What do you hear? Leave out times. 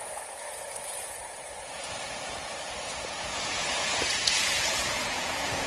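Ocean surf breaking and washing over a rocky shore.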